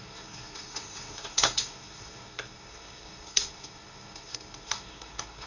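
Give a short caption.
Scattered sharp clicks and taps of a Phillips screwdriver and small screws against a laptop's metal hard-drive caddy and plastic case as the caddy screws are taken out.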